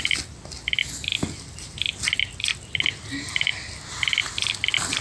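A bird calling in short, high chirps, about a dozen notes at an irregular two or three a second.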